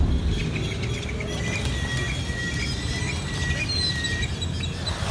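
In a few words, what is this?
bird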